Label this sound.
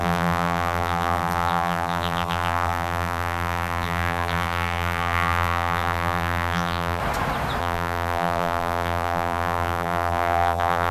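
birds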